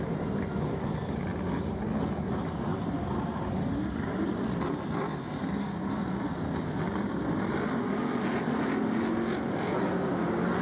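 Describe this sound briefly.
A pack of BriSCA F1 stock cars' V8 engines racing together on the oval, a continuous loud engine din whose pitch rises and falls as the cars accelerate and ease off.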